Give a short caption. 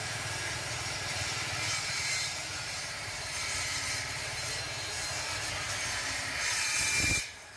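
Handheld electric circular saw ripping a wooden board lengthwise.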